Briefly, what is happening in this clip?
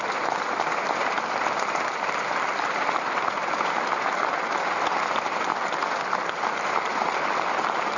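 Audience applauding steadily: dense, even clapping that holds without letting up, in ovation for a concerto soloist's bow.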